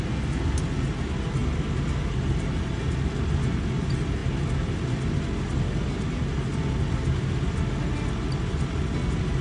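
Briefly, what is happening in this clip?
Steady low engine rumble of idling and slow-moving farm vehicles.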